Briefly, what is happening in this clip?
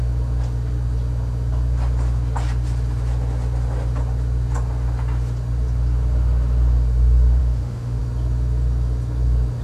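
A steady low mechanical hum.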